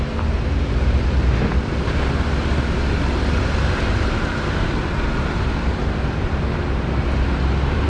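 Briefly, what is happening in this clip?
Four-wheel-drive vehicle driving slowly along an off-road trail: a steady low engine drone and rumble, with a few short knocks and rattles over the bumps.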